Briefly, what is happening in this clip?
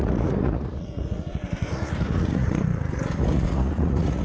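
Dirt bike engine being ridden, its pitch rising and falling with the throttle, with wind buffeting the helmet-mounted microphone.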